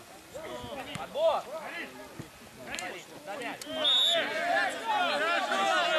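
Referee's whistle blown once, a short high blast about four seconds in, stopping play for a foul, with men shouting on the pitch before and after it.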